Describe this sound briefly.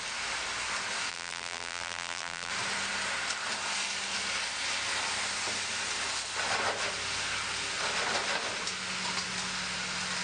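Chicken and vegetables frying in curry in a stainless steel skillet: a loud, steady sizzle, stirred with metal tongs that now and then scrape or click against the pan.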